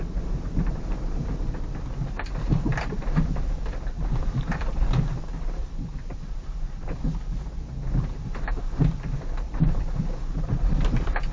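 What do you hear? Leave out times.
Hyundai Terracan's 3.5 V6 engine and tyres rumbling inside the cabin as the SUV drives slowly over a rough snow-covered forest track, with frequent knocks and clunks as it goes over bumps.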